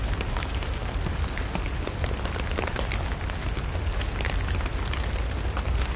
Drops of rain in a silent forest by night. Loud drops are falling on a soil of fallen wet leaves.
France, jan 2023
Recorded with schoeps AB ORTF
recorded on Sounddevice mixpre6